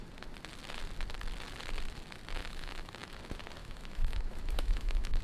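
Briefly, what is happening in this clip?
Heavy rain falling, an even hiss of noise with many small drop impacts.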